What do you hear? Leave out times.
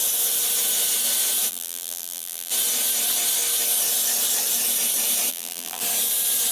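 Electric angle grinder with a sanding disc, running steadily and sanding a wooden chair frame: a steady motor whine under the hiss of the abrasive on the wood.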